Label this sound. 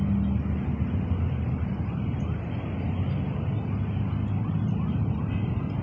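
ambient noise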